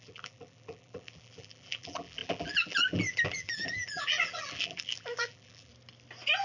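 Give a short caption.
Indistinct children's voices in short spells, some high and wavering, with small clicks of hands pulling apart Play-Doh between them. A steady low hum runs underneath.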